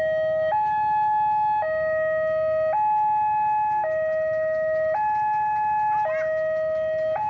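Railway level-crossing warning alarm sounding a two-tone signal, alternating between a lower and a higher tone about once a second, warning that a train is coming and the barriers are down. A low rumble of road traffic runs underneath.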